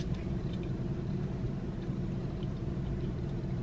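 Car idling, a steady low hum heard inside the cabin, with a few faint clicks just after the start.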